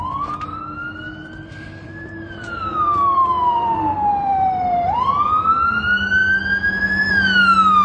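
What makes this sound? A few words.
fire engine siren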